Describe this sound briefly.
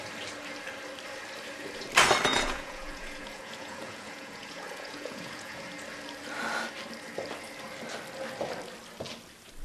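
Bathroom sink tap shut off, leaving a thin trickle and drips.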